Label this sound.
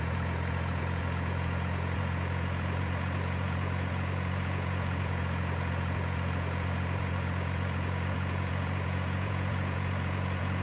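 truck engine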